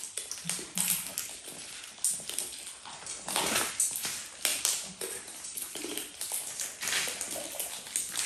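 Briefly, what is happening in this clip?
Macaws and a cockatoo picking and cracking seeds from a metal tray of seed mix: a steady run of small, irregular clicks and crunches.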